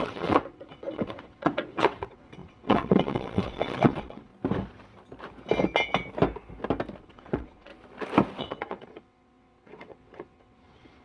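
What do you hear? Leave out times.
Irregular knocks, clatters and rustling of hands handling objects and a power cord and plug around a bench grinder.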